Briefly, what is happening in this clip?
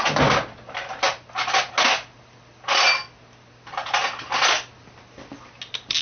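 Loose metal sockets and hand tools clinking and rattling in short, irregular bursts as they are picked through.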